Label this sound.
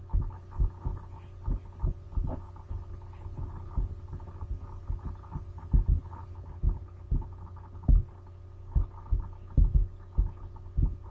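mouse clicks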